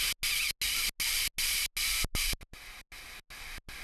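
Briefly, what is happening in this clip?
Water jets of a splash-pad fountain spraying and pattering down in a steady hiss.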